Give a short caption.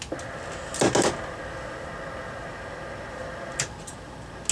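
Clicks of a Moonraker Minor II CB radio's buttons and switches and its hand microphone being handled.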